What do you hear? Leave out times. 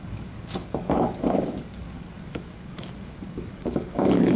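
A knife cutting through a baked blueberry pie, crunching through the crust and scraping against the base in three short strokes, the last the loudest, with a few light clicks between.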